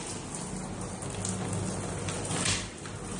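Hand shower spraying water into a bathtub at a middling flow, a steady hiss, with a sharp knock about two and a half seconds in.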